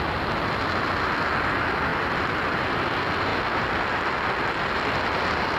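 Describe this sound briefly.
RS-25 liquid-hydrogen/liquid-oxygen rocket engine firing steadily during a hot-fire test.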